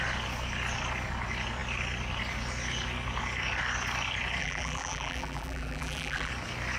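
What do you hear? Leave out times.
Rural outdoor ambience: a steady chorus of small calling animals.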